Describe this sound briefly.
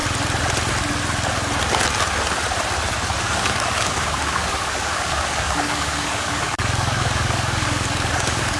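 Steady rushing, gurgling water of a whirlpool.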